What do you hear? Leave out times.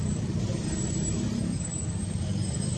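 Steady low rumble of a motor vehicle's engine running.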